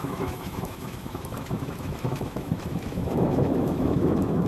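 Thunder rumbling over falling rain, the rumble swelling louder about three seconds in.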